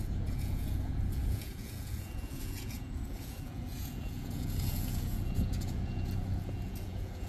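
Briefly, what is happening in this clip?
Steady low rumble of a heavy diesel vehicle at an asphalt paving job.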